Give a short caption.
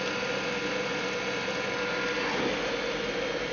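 Pfaff 3338 automatic lockstitch bartack machine running steadily, sewing bartacks in denim, with brief breaks in the sound a few times.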